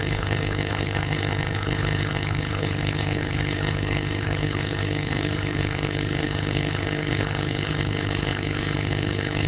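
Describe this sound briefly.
Steady buzz and hiss from the FM sound channel of a weak, distant analog TV signal picked up in TV-DX reception.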